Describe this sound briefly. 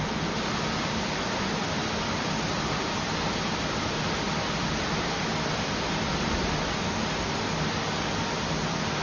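Steady, even hiss that does not change, with no distinct events in it.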